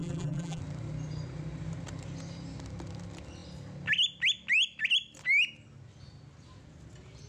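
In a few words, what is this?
leafbird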